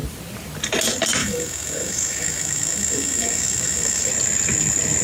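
Two sharp clicks about half a second in, then a Barbie toy blender's small motor running with a faint, steady, high whine.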